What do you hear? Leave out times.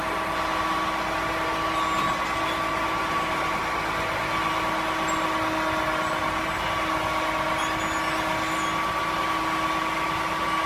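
Roadtec RX-45 cold planer's diesel engine running steadily as the tracked machine crawls under its own power up the ramps and onto a lowboy trailer, with a steady high whine over the engine noise.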